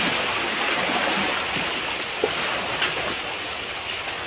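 Small sea waves lapping and splashing against the concrete tetrapods of a breakwater, a steady wash of water. A short click about halfway through.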